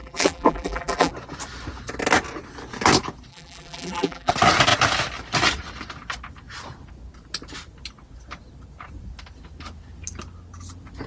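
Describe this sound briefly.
Handling sounds of a plastic takeout food container being unpacked in a car cabin.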